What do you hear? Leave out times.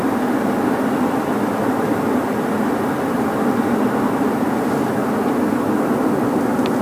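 Dodge Magnum R/T's 5.7-litre HEMI V8 through a Flowmaster American Thunder exhaust, heard from inside the cabin as a steady low hum while cruising at about 1500 rpm.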